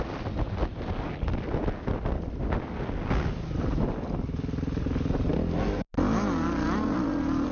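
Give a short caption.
Kawasaki KX450 four-stroke single-cylinder motocross engine under hard riding, its pitch rising and falling over and over as it revs through the gears, heard close up from a helmet camera.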